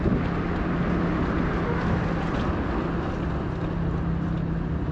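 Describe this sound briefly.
Steady rush of wind and road noise while riding a bicycle along a city road.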